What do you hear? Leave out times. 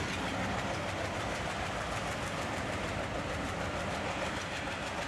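Diesel freight locomotive passing close under power.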